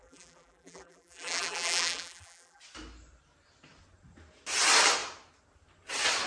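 A door being opened and a sheer curtain brushed aside: a soft knock about three seconds in and three short rustling swishes.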